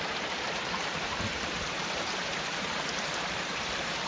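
Woodland creek rushing steadily, swollen well above its usual trickle after heavy rain.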